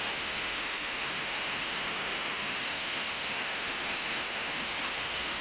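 Loud, steady hiss of static-like noise that starts and cuts off abruptly, with no knife or voice sounds to be heard through it.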